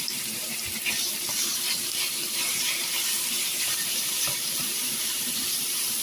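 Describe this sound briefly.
Seasoned beef tips frying in hot vegetable oil in a skillet: a steady sizzling hiss with scattered spattering pops as the meat starts to brown.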